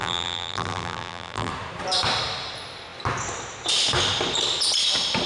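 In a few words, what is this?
basketball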